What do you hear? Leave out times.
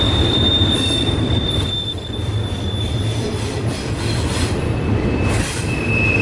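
Double-stack container train's well cars rolling past on a curve: a steady rumble of steel wheels on rail, with several spells of high-pitched wheel squeal.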